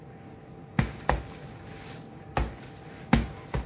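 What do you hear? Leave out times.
Thin plastic bag rustling and crinkling in repeated surges as it is pulled off a clay-baked chicken.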